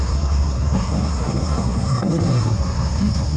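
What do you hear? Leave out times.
A steady, high-pitched insect chorus.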